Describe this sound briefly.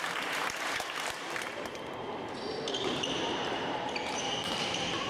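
Badminton doubles play in a large hall: sharp racket strikes on the shuttlecock and shoes squeaking on the court floor, over the noise of play on neighbouring courts.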